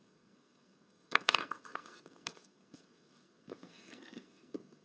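Small plastic toy pieces being handled and set down on a table, with light rustling. A cluster of sharp clicks comes about one and a half seconds in, and softer rustling follows near the end.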